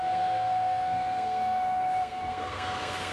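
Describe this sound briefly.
Steady assembly-line machine noise.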